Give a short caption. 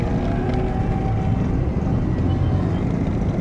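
Street ambience: a steady low rumble of distant traffic.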